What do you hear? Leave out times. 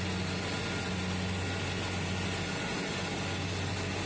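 Rice combine harvester running steadily while it cuts a field of rice: a loud, steady low engine hum under the even noise of the reel and threshing machinery, heard from the operator's seat.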